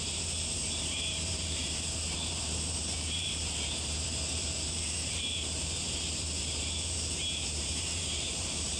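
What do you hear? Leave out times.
Summer insect chorus of crickets and other insects: steady high-pitched chirring with a pulsing shimmer.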